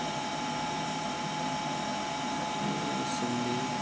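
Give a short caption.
Steady mechanical whirring hum from lab equipment running, with a constant high whine over it and a faint rattle.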